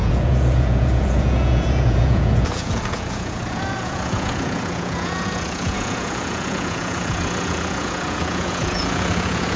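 Bus engine rumbling, heard from inside the moving bus, then an abrupt change about two and a half seconds in to quieter street noise with a bus idling at a stop, a steady low hum.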